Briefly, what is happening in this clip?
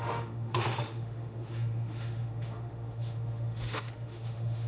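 Dishes and utensils clinking and knocking against a plastic basin and the counter during food preparation, with a few short spells of scraping or rustling. A steady low hum runs underneath.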